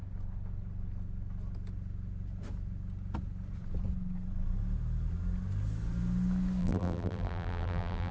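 A Toyota Prado's engine running, heard from inside the cabin while driving a rough dirt track. A couple of sharp knocks come from the bumps about halfway through. Then the engine revs up, and a louder rushing noise of tyres and air comes in near the end.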